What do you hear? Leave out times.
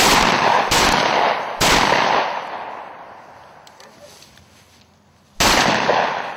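Four shotgun shots fired at quail.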